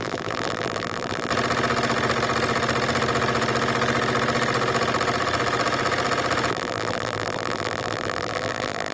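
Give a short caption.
Jensen 25G model steam engine running steadily at speed: a fast, even mechanical clatter with a steady hum underneath.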